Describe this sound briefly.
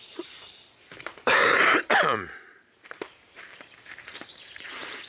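A deer's alarm snort.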